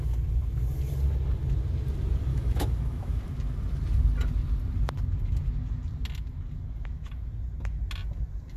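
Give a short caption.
Car cabin noise while driving slowly: a steady low engine and road rumble, with a few light clicks.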